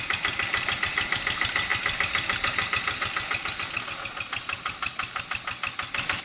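Quick G1000 hand tractor's single-cylinder diesel engine running under load as the tractor ploughs through paddy mud, a rapid, even chugging.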